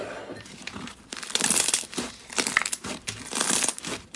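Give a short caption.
Fluffy blue slime being poked and stretched by hand.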